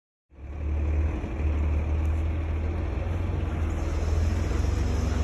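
Truck engine running with a steady low rumble and a hiss over it, cutting in suddenly about half a second in.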